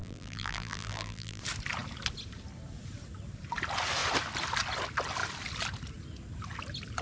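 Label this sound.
water splashing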